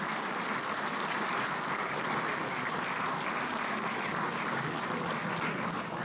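Audience applauding: a dense, steady clapping from a roomful of people that eases off near the end.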